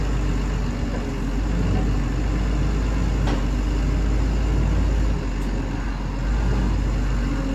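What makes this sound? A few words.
wheel loader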